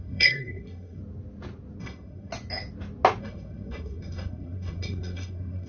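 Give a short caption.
Metal spoons and chopsticks clinking and scraping against ceramic bowls and plates while eating. Scattered light clicks with a few sharper, louder clinks, over a steady low hum.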